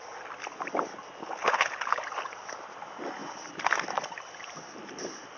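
Hooked bass splashing at the water's surface as it is reeled in and swung out of the water, with scattered smaller splashes and drips. The loudest splashes come about one and a half seconds in and again about three and a half seconds in.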